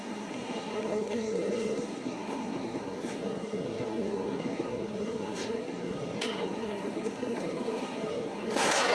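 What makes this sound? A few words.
power hammer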